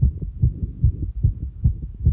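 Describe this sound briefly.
Fast heartbeat heard over the cardiac apex: a rapid, regular run of low-pitched thumps.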